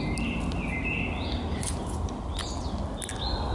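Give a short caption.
Small songbirds chirping in short, repeated calls, over a steady low background rumble, with a few sharp clicks and rustles of cloth and dry leaves being handled.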